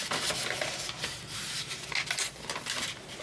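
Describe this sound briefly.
Origami paper handled and folded by hand: crisp rustling, crinkling and sharp creasing strokes.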